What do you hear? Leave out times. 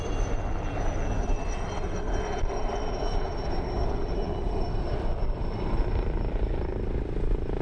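Helicopter in display flight: steady rotor and turbine noise.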